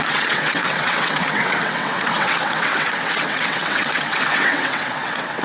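Clear plastic packaging bag crinkling quietly as it is handled, with scattered short, sharper crackles.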